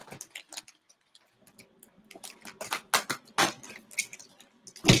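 Hands opening a mail package: irregular crackling and clicking of the packaging being handled and pulled open, with one heavier thump a little before the end.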